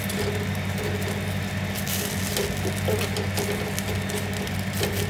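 Banana-leaf parcels of rice being turned by hand in a hot frying pan: leaves rustling and crackling faintly, with a few light clicks as they are set down, over a steady low hum.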